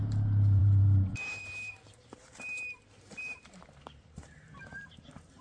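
A low, steady engine-like hum cuts off abruptly about one and a half seconds in. After it, birds call in short, high, whistled notes, one at a time, several times.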